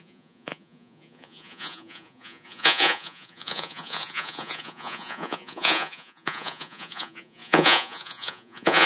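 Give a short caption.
Stationery being handled by hand and a pencil pouch rummaged through: scattered rustling and crinkling.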